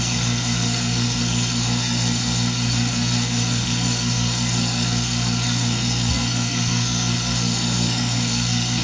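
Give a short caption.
Water well system running while the submersible pump fills the pressure tank: a steady low hum with an even hiss of water pushing through the pipes as the pressure builds toward cut-off.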